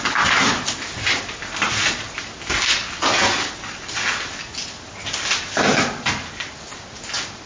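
Footsteps crunching and scraping over fallen plaster and brick rubble on a corridor floor, an uneven step every half second to a second.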